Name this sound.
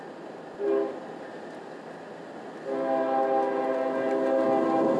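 train horn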